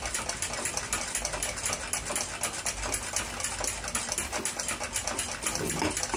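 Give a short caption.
Chelsea ship's bell clock movement ticking rapidly and evenly.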